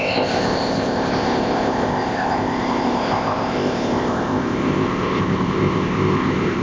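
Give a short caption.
Kobe Municipal Subway train pulling out of the underground platform: steady wheel-and-rail noise under a motor whine that rises in pitch as it gathers speed.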